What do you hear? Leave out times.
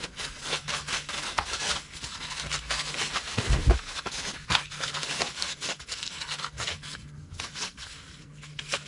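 Food packets and plastic bags rustling and crinkling as they are handled and sorted by hand, with knocks as items are set down on the counter and in a plastic basket.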